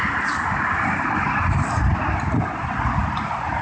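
Wind buffeting a phone's microphone over a steady outdoor background hiss, with a few low bumps about halfway through.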